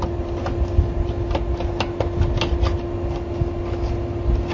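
Small plastic clicks and scrapes as a Canon G1020's black plastic maintenance cartridge (waste-ink box) is handled and slid into its slot in the printer, with a few sharper clicks about four and a half seconds in.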